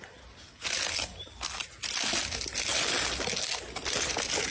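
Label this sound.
plastic wrapper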